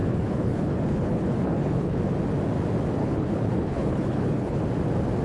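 Royal Enfield Classic 350's single-cylinder engine running steadily at cruising speed, blended with a steady rush of wind and road noise.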